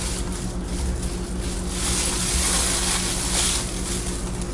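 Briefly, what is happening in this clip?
Soap batter being stirred in a plastic pitcher with a spatula while loose plastic gloves crinkle, in two louder crackly spells.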